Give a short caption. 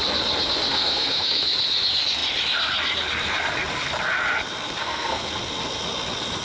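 Märklin model train running on its track, heard from a wagon it is pulling: a steady rattle and clatter of the small wheels and mechanism.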